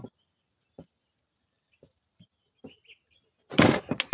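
Hand tools clicking and tapping on a BMW M52 oil pump housing during disassembly, a few light clicks spread out. Near the end comes a louder clatter of several knocks as the metal pump housing and tools are set down on the bench.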